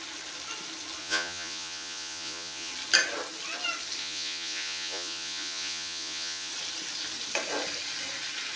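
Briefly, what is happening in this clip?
Sabzi frying in oil in an aluminium kadhai on a gas stove: a steady sizzling hiss while it is stirred.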